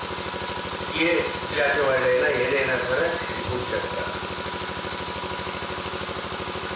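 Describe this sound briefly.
A man speaking through a microphone and PA system in three short stretches, over a loud steady electrical hum and buzz that continues unchanged through the pauses between his phrases.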